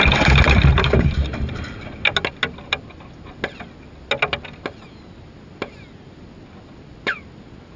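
A 1.25 lb Tannerite binary-explosive charge going off close by, its blast fading away over about two seconds. Then scattered sharp clatters and knocks follow for several seconds as pieces of debris land.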